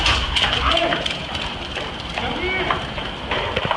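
A dog's paws tapping faintly on concrete as it runs down steps and across pavement, with a faint voice in the background.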